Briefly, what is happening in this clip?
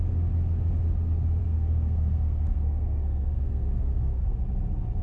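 A 1973 VW SP2's air-cooled flat-four, with dual 40 carburettors and a stainless exhaust, heard from inside the cabin.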